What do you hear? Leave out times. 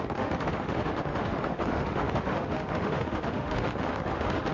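Wind rushing over the microphone together with the road noise of a moving vehicle: a steady, unbroken rush.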